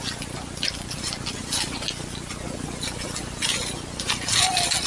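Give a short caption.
Goats moving about on the ground: scattered light taps and scuffs.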